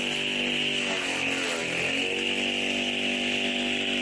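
Small electric motor of a homemade grass chopper running steadily with a high whine, its pitch sagging briefly about halfway through as it takes load from grass being chopped.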